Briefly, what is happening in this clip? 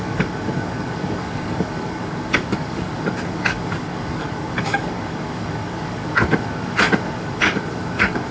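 Kitchen knife chopping baked chicken breast on a wooden cutting board: scattered light knocks.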